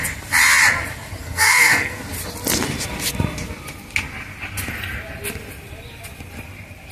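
A bird cawing three times in quick succession, each call about half a second long.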